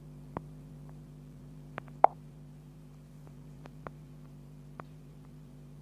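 A handful of sharp clicks scattered through, the loudest a short pop about two seconds in, over a steady low electrical hum.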